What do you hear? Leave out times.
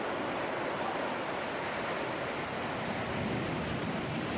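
Heavy storm-surge waves breaking and churning onto the shore: a continuous, loud noise of surf and rushing water.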